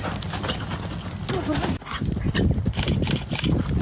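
Hoofbeats of a grey Connemara x Welsh pony cantering on a loose arena surface, an irregular run of dull strikes that grows louder in the second half as the pony comes into a show jump.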